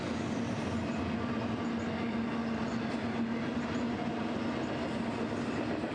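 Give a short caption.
Double-stack intermodal freight train's container well cars rolling past, a continuous rumble and clatter of steel wheels on rail with a steady hum under it.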